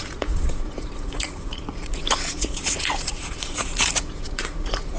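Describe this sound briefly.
Close-miked chewing of a mouthful of soft sugar-free Extra Classic Bubble gum sticks, with wet mouth clicks and smacks scattered irregularly through it.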